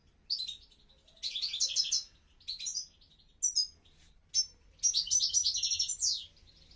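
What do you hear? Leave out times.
Caged European goldfinch singing from under a cage cover.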